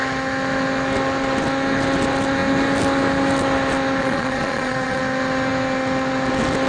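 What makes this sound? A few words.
RC plane motor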